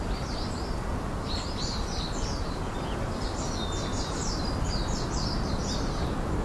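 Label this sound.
songbird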